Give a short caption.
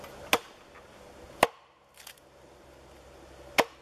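A blade chopping into wood on a log, splitting a stick into kindling.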